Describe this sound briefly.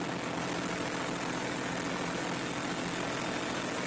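Tractor engine running steadily under load, heard from inside the cab, while it pulls a rotary mower cutting foxtail millet; an even drone with a hiss and no change in pace.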